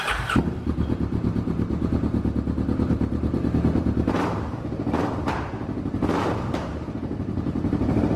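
Kawasaki Vulcan cruiser with a custom LeoVince exhaust, its parallel-twin engine (shared with the ER-6) started on the electric starter and catching within a second. It settles into an idle, gets four quick throttle blips in the middle, then is held at higher revs near the end.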